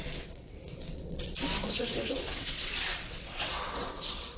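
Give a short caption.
Handling noises of party decorations being put up: scattered clicks, taps and rustles throughout, with some faint muttering.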